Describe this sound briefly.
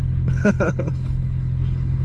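BMW M340i's turbocharged 3.0-litre inline-six idling steadily in drive while the car waits at a stop, heard from inside the cabin.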